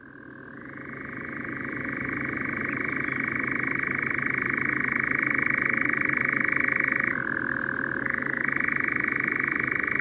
Arne, UK - Nightjar churring
Not the best recording, but my first of this remarkable bird. There is an oil refinery nearby as you will hear. Sony M10 mounted directly in a parabolic reflector.
Wareham, UK, 18 July 2016, 23:57